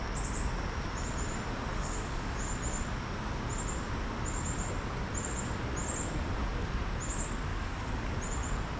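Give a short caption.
Insects singing.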